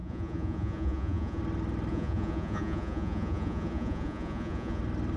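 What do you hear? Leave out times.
An engine runs at a steady speed throughout, most likely the engine-driven welding machine powering the repair.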